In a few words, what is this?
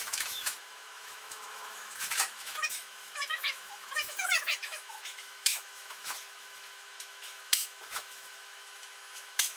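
assembly work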